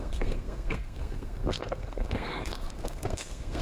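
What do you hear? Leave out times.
Close-miked mouth sounds of eating: chewing, wet lip smacks and bites into a soft pastry dipped in chocolate sauce, as a run of irregular small clicks.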